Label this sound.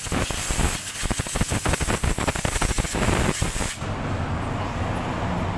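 air hose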